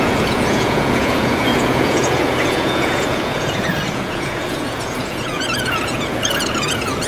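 Steady background noise of a station escalator and concourse, with a run of high, wavering squeaks in the last couple of seconds.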